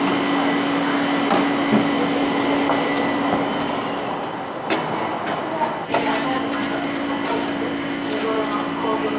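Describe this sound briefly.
Restaurant kitchen background noise: a steady machine hum under rushing noise with scattered clicks and clatter, the hum changing pitch and character several times.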